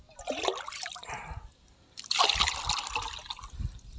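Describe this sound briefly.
Water scooped from a ditch with an enamel mug and poured into a plastic bucket, several pours in a row, each a splashing surge.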